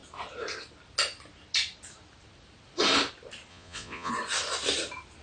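Spoons and chopsticks clicking against bowls while people eat stew, with a few short clicks and a brief louder noise about three seconds in.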